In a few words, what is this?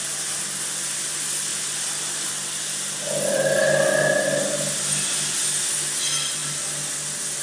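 industrial machine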